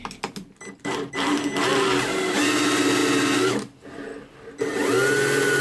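Einhell TE-CD 18/40 Li cordless drill running unloaded twice, its motor and gearbox whining up to speed each time with a short pause between the runs, after a few light clicks. The drill is being spun freely to check the chuck for wobble.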